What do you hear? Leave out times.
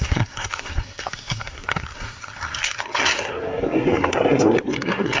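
Pool water splashing and sloshing around a GoPro camera at the surface.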